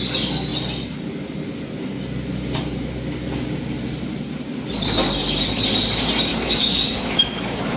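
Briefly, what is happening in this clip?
Heavy diesel construction machinery running steadily.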